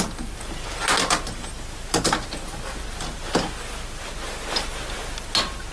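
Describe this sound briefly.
Irregular sharp clicks and knocks of wood and metal as a small wooden blank is handled and fitted into a lathe's three-jaw chuck, with the lathe not running.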